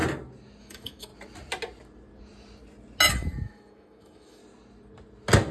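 Panasonic microwave oven door being opened and shut, its latch and door giving three loud clunks: at the start, about three seconds in, and near the end. A few light clinks of metal and dishware come between the first two.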